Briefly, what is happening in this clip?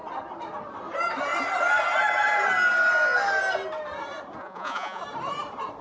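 A flock of Jubilee Orpington chickens clucking and calling, many birds at once.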